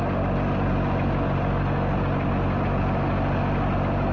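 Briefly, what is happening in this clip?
Tractor-driven wheat thresher running steadily under load, a continuous mechanical drone with a low hum, threshing wheat and chopping the straw into chaff (bhusa).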